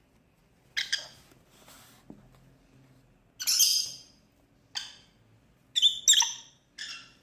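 Pet lovebird giving about seven short, shrill calls at irregular intervals, the loudest near the middle and a quick double call about two-thirds of the way through.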